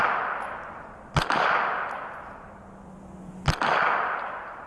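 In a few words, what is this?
pistol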